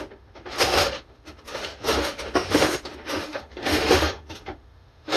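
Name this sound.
hand tools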